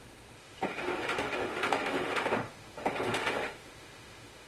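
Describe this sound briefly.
Bernina 1080 Special sewing machine with a walking foot stitching slowly in four short runs, stopping and starting between them.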